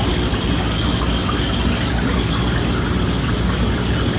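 Steady trickle of aquarium water from tank filtration, with a low hum underneath.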